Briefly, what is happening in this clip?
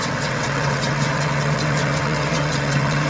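Tractor diesel engine running at steady working revs, an even drone with no change in pitch.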